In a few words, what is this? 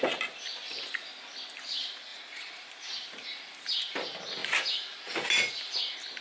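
birds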